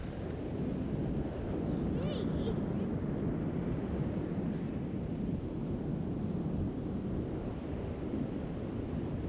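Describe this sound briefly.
Steady wind buffeting the microphone over surf breaking on an open ocean beach.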